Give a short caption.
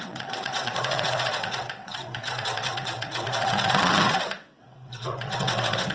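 Domestic electric sewing machine stitching in two runs.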